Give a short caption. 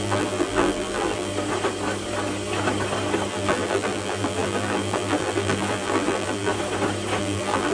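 Aldi front-load washing machine in its wash stage: the drum motor hums steadily as the drum turns, with water sloshing and wet clothes tumbling.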